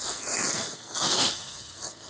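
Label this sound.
rustling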